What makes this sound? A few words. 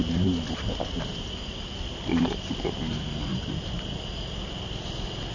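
monkey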